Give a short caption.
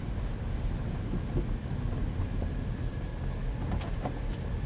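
A car driving slowly, heard from inside the cabin: a steady low rumble of engine and tyres.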